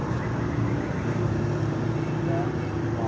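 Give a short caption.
A steady low hum of background machinery, with faint voices in the background.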